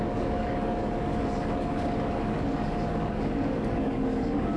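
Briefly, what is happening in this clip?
Interior of a Scania K230UB bus under way: the 9-litre five-cylinder turbo diesel running with the whine of its ZF six-speed automatic gearbox, quiet but audible.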